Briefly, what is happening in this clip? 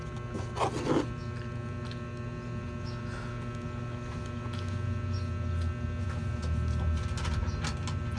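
Steady electrical hum.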